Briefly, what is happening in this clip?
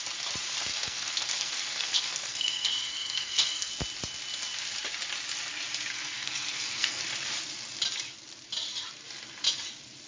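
Indian lettuce stir-frying in hot oil in a wok: a loud sizzle, with a metal spatula scraping and clicking against the pan as the leaves are tossed.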